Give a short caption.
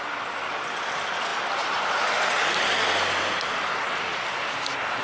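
City street traffic.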